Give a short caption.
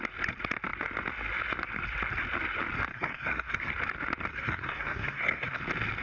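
Skis running over snow, heard from a camera mounted on the ski tip: a continuous rough hiss and scrape with wind rush, starting as the skier pushes off.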